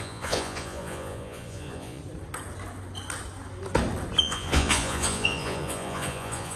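Table tennis balls clicking off bats and tables at an irregular pace, the sharp knocks of a rally with short high pings, loudest in a quick run of hits in the middle, over the background clicks of play at other tables.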